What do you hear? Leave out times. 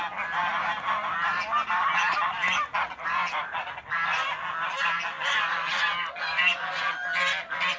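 A flock of domestic geese, African and Toulouse, honking without a break, many short calls overlapping.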